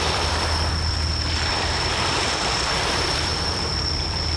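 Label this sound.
waves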